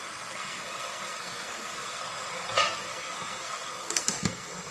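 Steady hiss of water boiling in the steamer pot beneath the tray of foil-wrapped rolls. A sharp clink comes a little under three seconds in, then a few clinks and a knock about four seconds in as the glass lid is set on the steamer.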